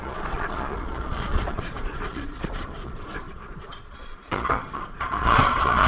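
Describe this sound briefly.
Freight being unloaded from a tractor-trailer by hand: repeated knocks and clatter.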